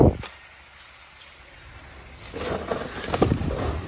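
A loud handling thump right at the start, then, after a short lull, rustling and clatter of a hand moving plastic-wrapped tools about in a fabric tool bag and reaching for a cardboard box.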